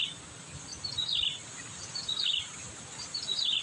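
A bird repeating a short, falling call about every second and a quarter, four times, over a faint steady high hiss.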